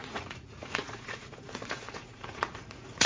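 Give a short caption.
A package being opened by hand: packaging crinkling and tearing with many small crackles.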